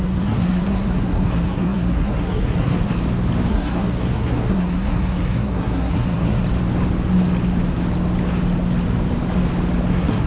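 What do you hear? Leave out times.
Outboard motor of a small open powerboat running steadily at slow speed, a constant droning hum, with wind noise on the microphone.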